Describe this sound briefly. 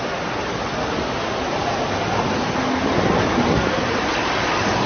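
Wind rushing over the microphone above a steady street background.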